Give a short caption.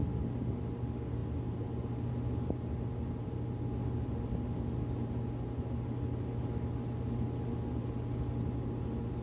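Miller E2 series electric furnace running in heating mode: a steady blower whir over a low electrical hum, with a thin steady whine above it.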